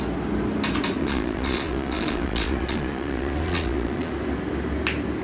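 Fingers mixing cooked rice with thin chicken curry on a steel plate: soft wet squishing, with scattered small sharp clicks as the fingers touch the plate.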